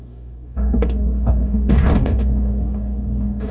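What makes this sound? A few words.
refrigerator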